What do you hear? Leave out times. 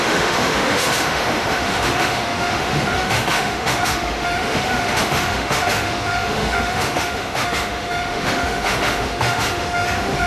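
A DD51 diesel-hydraulic locomotive hauling a long container freight train passes close by.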